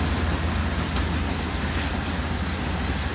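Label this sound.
passenger train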